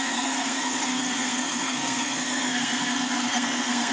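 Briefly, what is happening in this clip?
Electric chainsaw on a homemade chainsaw mill ripping along a log, its motor whining steadily under load.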